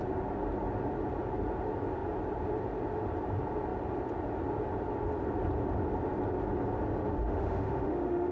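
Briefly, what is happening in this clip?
Car driving at a steady speed.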